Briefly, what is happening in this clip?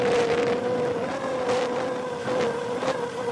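Drone propellers and motors running with a steady high whine over a rushing of air, heard from the drone's own camera while it flies.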